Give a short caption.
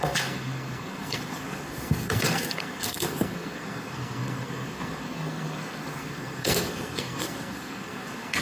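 Scattered scratches, taps and rustles of a kitten playing in a cardboard box, over a low steady hum.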